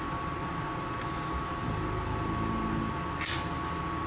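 A single sharp computer mouse click about three and a half seconds in, over a faint steady room hum with a thin constant high tone.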